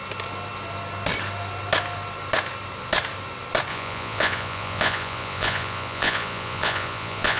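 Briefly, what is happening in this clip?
Hand hammer striking a red-hot steel spear head on a round steel block anvil. A few scattered blows come first.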